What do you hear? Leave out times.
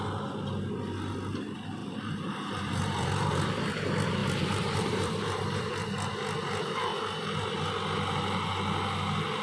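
Swaraj tractor's diesel engine running steadily as it hauls a loaded trailer of earth, growing louder as it draws near.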